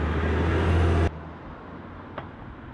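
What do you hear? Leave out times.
City buses driving past one after another, each rising in engine and tyre noise as it approaches and fading as it goes by. Two of the pass-bys cut off abruptly.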